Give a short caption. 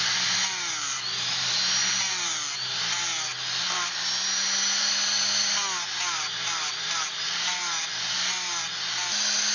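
Angle grinder with a sanding disc grinding a wooden axe handle, the wood rasping under the disc.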